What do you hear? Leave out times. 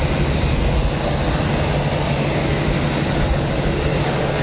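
Flame-spray powder coating gun running: a steady rush of burning gas and blown powder with a low hum beneath.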